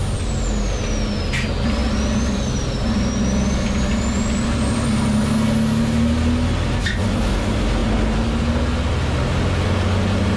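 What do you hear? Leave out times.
Racing truck's diesel engine pulling away hard, its pitch climbing through the gears.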